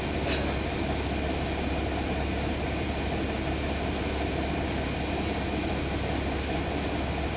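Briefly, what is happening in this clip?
On board a 2012 NABI 40-SFW transit bus, its Cummins ISL9 diesel engine running: a steady low drone inside the cabin.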